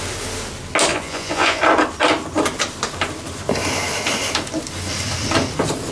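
Welding cable plugs being pushed and twisted into the welder's front-panel sockets to hook up the stick-welding leads. Plastic-and-metal clicks and knocks, a sharp one about half a second in and a quick cluster a moment later, then scattered lighter clicks.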